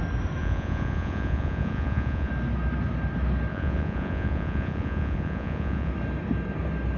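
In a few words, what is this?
freight train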